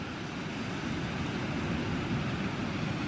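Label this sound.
ambient noise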